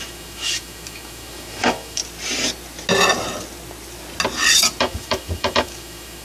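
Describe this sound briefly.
Kitchen knife slicing an avocado on a plastic cutting board.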